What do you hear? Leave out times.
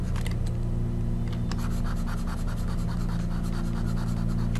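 Stylus scratching across a drawing-tablet surface in quick, repeated strokes, sketching circles.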